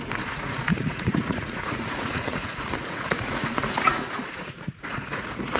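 Mountain bike rolling down a rough, rocky trail: tyres crunching over the ground and the bike rattling, with many quick knocks. It goes briefly quiet about four and a half seconds in, then comes a hard knock near the end.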